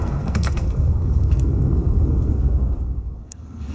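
Campfire crackling with sparse sharp pops over a low rumble, fading out about three seconds in.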